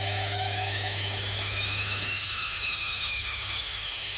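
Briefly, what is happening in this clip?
Washing-machine universal motor running on 220 V through a lamp dimmer.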